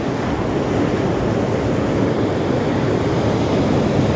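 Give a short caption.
Ocean surf breaking and washing over the rocks and boulders of a rocky shore, a steady rushing that swells gradually louder.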